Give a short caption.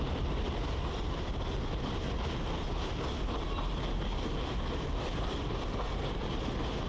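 Vintage BMT BU wooden gate car train moving along elevated track, a steady noise of its wheels running on the rails.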